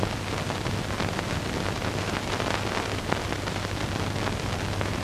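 Steady hiss from an old film soundtrack, with a low hum and scattered faint crackles.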